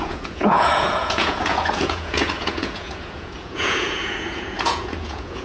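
A cat's claws catching and scrabbling on a fabric curtain as it climbs, the curtain rustling in short scratchy spells about half a second in and again about three and a half seconds in.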